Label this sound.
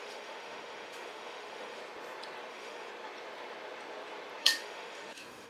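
cutlery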